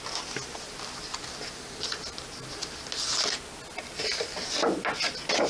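Sheets of paper and card rustling and sliding as they are handled, in a few short rustles; the loudest come about three and a half and five seconds in.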